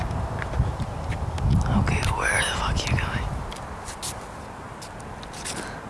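Wind noise on the microphone, stronger in the first half and easing off after about three and a half seconds, with scattered small clicks and a brief indistinct voice about two seconds in.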